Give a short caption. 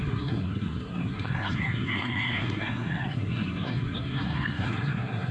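Roosters crowing several times, with short high bird chirps, over a steady low background rumble.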